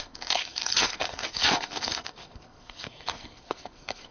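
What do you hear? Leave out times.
Basketball trading cards being flicked and shuffled through by hand.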